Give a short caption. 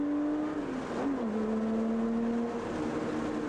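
A car's engine heard from inside the cabin at speed on a track.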